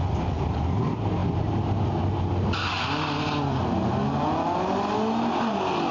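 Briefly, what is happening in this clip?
Drag-racing cars accelerating hard down an eighth-mile strip.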